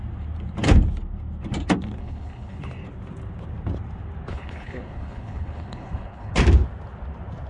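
Car door being opened and shut as someone climbs out: sharp knocks about a half and one and a half seconds in, then the loudest thump near the end, with rustling handling noise between.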